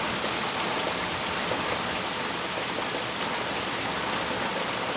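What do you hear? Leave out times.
Heavy rain mixed with hail falling steadily on the lawn, street and porch, with a few sharp ticks now and then.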